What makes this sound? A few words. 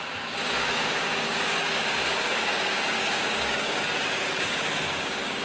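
tractor engine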